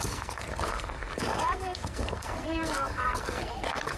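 Footsteps crunching on a gravel trail, with a child's voice calling out faintly a few times.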